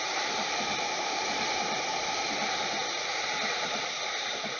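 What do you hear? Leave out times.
Electric trains passing on several tracks, a sky-blue-striped commuter train nearest.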